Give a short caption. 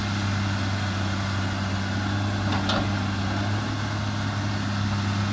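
Komatsu crawler excavator's diesel engine running with a steady low hum as the machine travels over the pit floor.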